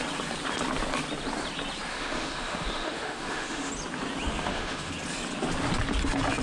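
Mountain bike rolling along a dirt singletrack, with tyre noise over dirt and dry leaves and the clicks and rattles of the bike over bumps. It gets louder and busier about five and a half seconds in.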